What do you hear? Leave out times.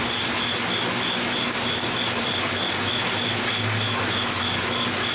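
An insect chirping steadily in a fast, even pulsing rhythm.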